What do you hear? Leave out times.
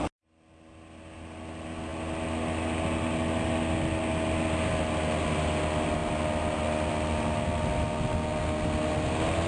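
Hovercraft engines and caged thrust propellers running at speed: a loud, steady drone with several tones that drift up and down in pitch.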